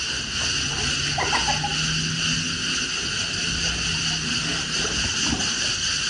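Pool water splashing and sloshing as children paddle and push an inflatable swim ring through it, over a steady hiss.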